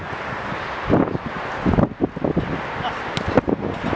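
Small-sided football match on an outdoor artificial pitch: players calling out, with a few sharp thuds of play about one, two and three and a half seconds in, over steady wind noise on the microphone.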